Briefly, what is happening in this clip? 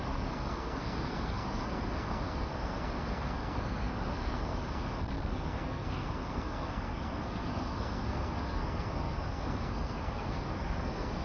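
Steady rumble of distant vehicles.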